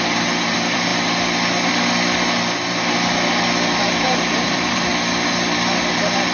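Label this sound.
electric mixer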